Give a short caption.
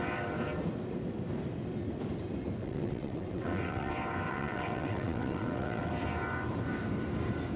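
BNSF freight locomotive horn sounding four blasts, long, long, short, long: the grade-crossing warning.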